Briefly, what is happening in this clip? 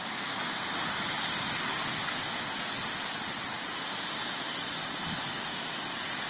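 Ocean surf breaking and washing in among shoreline boulders, a steady unbroken rush of noise.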